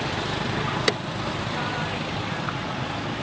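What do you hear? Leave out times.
Steady road traffic noise from motorbikes and cars passing.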